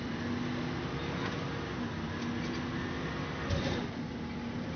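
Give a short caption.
Bus diesel engine running under way, heard from inside the passenger saloon. Its pitch rises and falls slowly as the bus pulls and changes speed, over steady road noise and scattered interior rattles and clicks.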